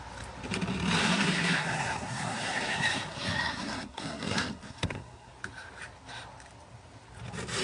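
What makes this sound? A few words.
knife sharpening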